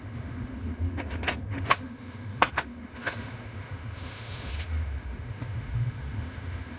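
A lemon rolled and pressed under the palm on a board and then set down, giving a handful of light knocks and taps in the first half over a steady low hum. A brief hiss comes about four and a half seconds in.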